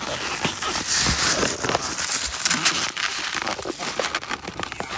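Crackling and rustling handling noise as the recording phone's microphone is rubbed and covered, full of small clicks and scrapes.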